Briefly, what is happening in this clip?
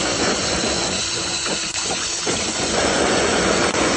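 A garden hose spray nozzle jets water across a shallow plastic paddling pool in a steady hiss, with splashes as a dog snaps at the spray.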